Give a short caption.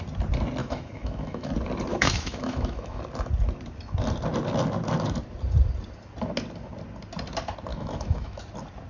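Diecast toy cars rolling across a wooden tabletop and knocking into a heap of other toy cars: many small metal-and-plastic clicks and clinks, with stretches of wheels rumbling on the wood.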